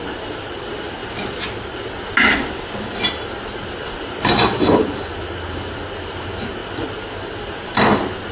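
Sharp knocks and clatters of wooden frame pieces being handled and set down on a wooden workbench: one about two seconds in, a quick run of three around the middle, and one more near the end, over a faint steady hiss.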